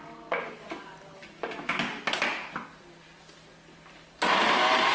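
A few knocks and clicks as the lid and jug of an electric blender are handled. About four seconds in, the blender motor switches on and runs steadily with a whine, puréeing tomato and soaked bread.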